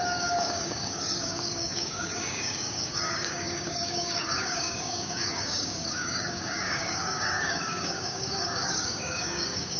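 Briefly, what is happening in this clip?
Birds calling again and again in the background over a faint, steady high-pitched whine.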